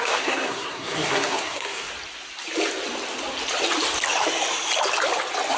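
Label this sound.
wading water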